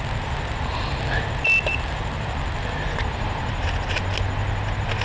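Hands handling dug soil and dry fallen leaves, with a few light clicks and crackles, the sharpest a little before the end. A single short high beep sounds about one and a half seconds in.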